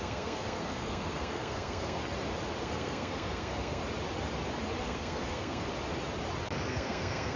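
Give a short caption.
Steady rushing of flowing water at a hot-spring pool, an even hiss-like wash with no distinct events.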